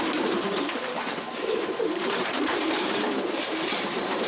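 A flock of domestic pigeons cooing over and over, with the flap of wings and splashing of water as they bathe in a shallow tub.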